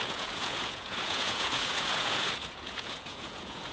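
Cheap plastic tarp rustling and crinkling as it is dragged and tucked into place, with dry leaves crunching underneath, loudest about halfway through.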